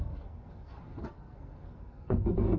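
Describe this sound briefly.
Plywood floorboard knocking and rubbing against the wooden cockpit sides as it is worked into place.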